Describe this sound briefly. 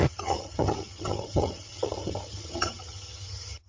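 Steel ladle scraping and stirring onions, green chilli and curry leaves frying in oil in a metal kadai, with a light sizzle.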